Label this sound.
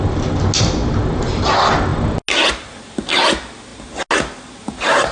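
lint roller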